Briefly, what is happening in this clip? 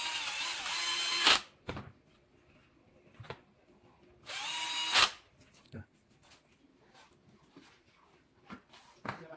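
Cordless electric screwdriver driving screws into an electric unicycle's battery mount.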